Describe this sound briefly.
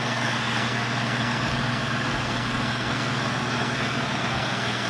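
Allis-Chalmers farm tractor engine working under load as it pulls a weight-transfer sled.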